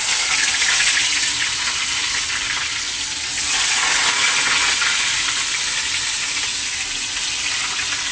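Sliced onions dropped into hot oil in a kadhai, sizzling loudly from the moment they go in. The sizzle swells again about three and a half seconds in, then eases slightly as they fry.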